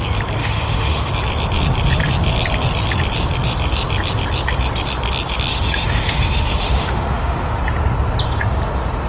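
An animal's rhythmic pulsing call, about five pulses a second, that stops about seven seconds in. A few short bird chirps and a steady low rumble lie underneath.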